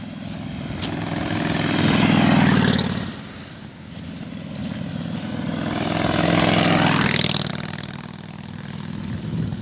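Two motorcycles pass close by one after the other, the first about two and a half seconds in and the second about seven seconds in. Each engine note grows loud as it nears and fades as it goes by.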